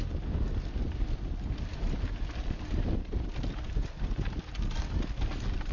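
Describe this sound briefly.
Wind buffeting a bike-mounted GoPro's microphone, a steady low rumble, over the crunch and crackle of mountain bike tyres rolling across a rocky dirt singletrack, with the bike and camera mount rattling on the bumps.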